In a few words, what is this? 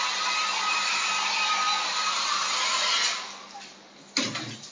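hair dryer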